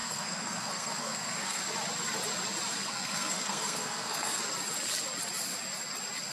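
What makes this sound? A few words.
ambient noise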